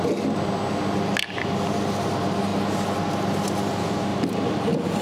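Steady fan hum from a running laser-welder water chiller, with a sharp click about a second in and another at the very end.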